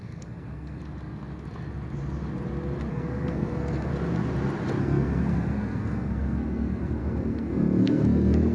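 A motor vehicle's engine running nearby. It grows steadily louder for several seconds, is loudest near the end, then begins to fade, as if it is passing.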